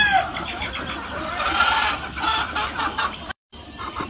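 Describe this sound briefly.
Domestic laying hens clucking and calling.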